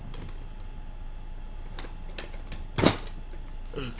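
Plastic cassette tape cases being handled and set down: a few separate light clicks and clacks, the loudest about three seconds in.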